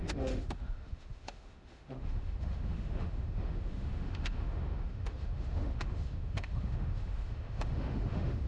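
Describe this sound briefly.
Wind buffeting the microphone in gusts, with repeated sharp knocks of hoe blades chopping into hard, salt-crusted soil.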